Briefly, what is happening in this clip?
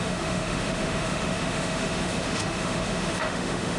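A large diesel engine idling steadily.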